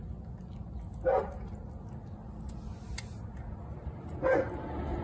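A neighbour's dog barking in three short barks: one about half a second in, then two close together near the end.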